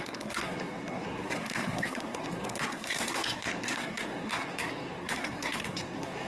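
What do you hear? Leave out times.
Plastic speed-cube pieces clicking and snapping at irregular intervals as edges and corners are pressed into place during reassembly and set down on the table.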